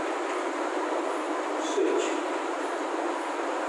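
Chalk writing on a blackboard, with faint scratching strokes about two seconds in, over a steady background hiss.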